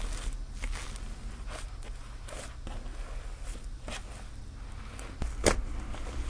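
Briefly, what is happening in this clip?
Fluffy cloud slime made with instant snow being kneaded and pulled by hand, giving soft crackling, tearing sounds.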